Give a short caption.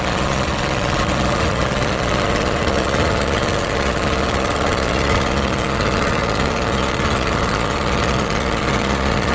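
Outrigger fishing boat's engine running steadily at a constant pace.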